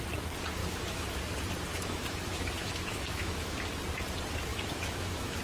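Cats eating soft flaked fish off paper plates: faint, irregular little clicks of licking and chewing, over a low steady hum.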